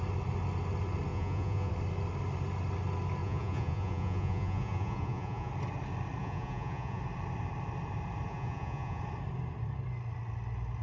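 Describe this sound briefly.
Farm tractor diesel engines running as one tractor pulls a mired tractor and planter out of the mud on a tow line.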